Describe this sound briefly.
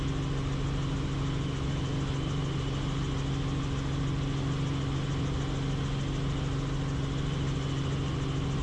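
Helicopter in flight, its engine and rotors giving a loud, steady noise with a constant low hum.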